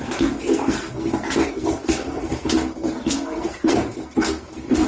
Sound effects > Objects / House appliances
WATRPlmb-Samsung Galaxy Smartphone, CU Plunger, Plungering on Toilet Nicholas Judy TDC
A plunger plungering on a toilet.
foley, Phone-recording, plunger, toilet, water